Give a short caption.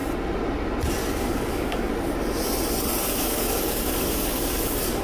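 Hot clothes iron pressed and slid over a soaking-wet t-shirt, the water hissing off as steam.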